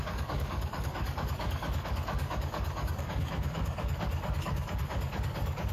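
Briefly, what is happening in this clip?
Diesel engine of a three-wheeled công nông dump truck, swapped to a 40 hp unit, running steadily with a rapid, even chugging while the dump body is tipped.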